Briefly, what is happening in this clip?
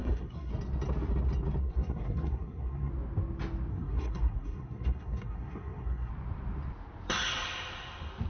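Zamperla Windstorm roller coaster train running on its steel track, heard from on board: a steady low rumble of wheels with bursts of clattering and rattling.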